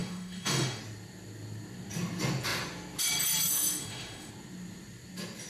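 Kitchen utensils knocking and clattering several times, with a louder ringing clink of metal cutlery on crockery about two and a half seconds in, over a steady low hum.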